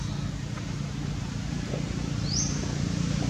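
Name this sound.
animal chirp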